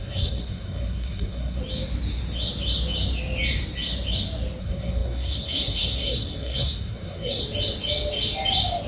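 Birds chirping faintly: quick runs of four or five short, high chirps, repeated every second or so.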